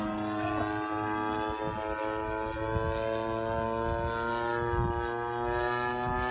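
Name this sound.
model airplane engine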